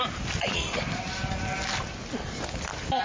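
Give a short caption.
Sheep bleating from the grazing flock: several calls.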